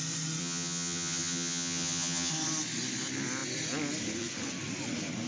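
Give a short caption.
Several off-road enduro motorcycle engines revving at once, their pitches rising and falling over one another.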